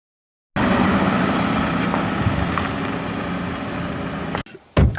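A car driving along a road: a steady engine hum and tyre noise that starts abruptly after a moment of silence, slowly fades and cuts off, followed about a second later by one loud, sharp thump.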